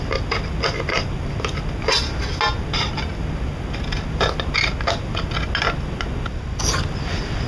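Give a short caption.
Tin snips cutting thin sheet metal: clusters of sharp snipping clicks with quiet pauses between them.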